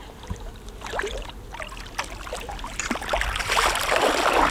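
A hooked carp thrashing and splashing at the water's surface as it is drawn over a landing net, in scattered splashes that build to a louder, continuous splashing near the end.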